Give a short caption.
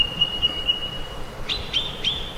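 Garden songbirds singing and calling: series of short repeated chirps and quick downward-sweeping notes.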